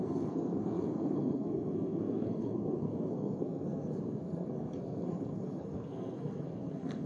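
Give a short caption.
Gas burner of a small foundry furnace running with a steady roar while brass melts in the crucible. A few faint clicks of a steel rod against the crucible come through now and then.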